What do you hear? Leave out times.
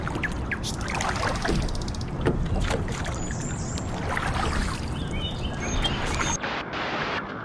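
Oars of an inflatable rowing boat dipping and pulling through pond water, with irregular splashing and dripping strokes.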